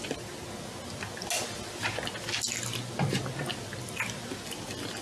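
A person drinking and chewing: quiet mouth sounds from a sip from a foam cup and chewing, with scattered small clicks and smacks, the sharpest about a second in.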